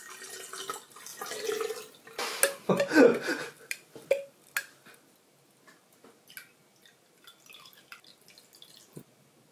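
Drink glugging out of a bottle onto ice in a glass carafe, loudest about two and a half seconds in. It is followed by a thinner pour into a small glass and a few light ticks.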